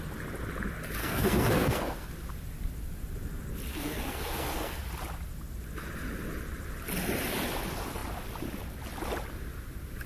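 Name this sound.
ocean waves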